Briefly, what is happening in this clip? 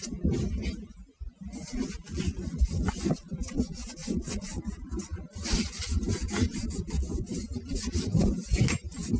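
Paper towel rubbing and scrubbing over a steel pistol slide as it is wiped down, in irregular scratchy strokes. A few light clicks and knocks of the metal part being handled.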